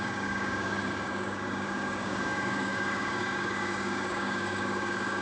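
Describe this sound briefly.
Common-rail diesel injector test bench running an injector test, with a steady even hum. It is in the back-leak measurement step of the test.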